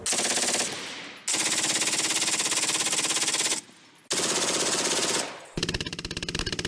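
Long bursts of full-automatic fire from a .303 Browning Mark II aircraft machine gun, four bursts with short gaps between them. The last burst sounds lower, with a slower, more widely spaced rhythm of shots.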